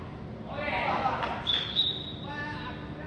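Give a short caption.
Players shouting during a futsal game.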